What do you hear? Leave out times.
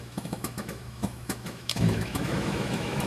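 Automated agitated immersion parts washer running with a steady low hum and a few sharp clicks.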